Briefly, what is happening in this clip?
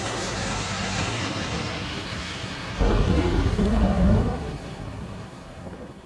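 Rain with rolling thunder: a steady wash of rain and rumble, a swell of hiss.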